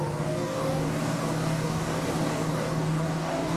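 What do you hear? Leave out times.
British Rail Class 55 Deltic diesel locomotive running steadily as it hauls the train. Its twin Napier Deltic two-stroke engines are heard from the coach behind, with wheel and rail noise.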